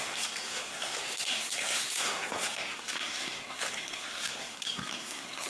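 Person chewing a bite of crisp pan-fried shemaya fish with a corn-flour crust: a run of irregular sharp crunches and crackles.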